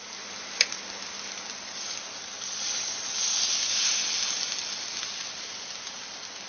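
Ribeye steak sizzling directly on red-hot charcoal, a steady high hiss that swells to its loudest around three and a half seconds in, as tongs lift the steak off the coals, then slowly fades. A light click about half a second in.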